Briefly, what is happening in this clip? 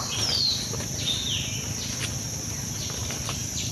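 Forest ambience: a steady high insect drone, with short falling bird chirps now and then and scattered rustles and snaps of dry leaves and twigs from someone working close to the ground.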